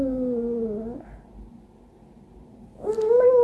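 A small child's drawn-out, wordless vocal sound, gliding slightly down in pitch for about a second and a half. Near the end comes a second, higher and louder one.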